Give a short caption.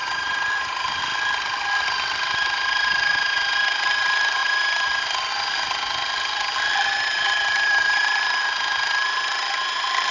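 Handheld electric sewing machine running continuously as it stitches the seam joining two rolls of hybrid turf: a steady high whine that wavers slightly in pitch, with a few dull knocks from handling.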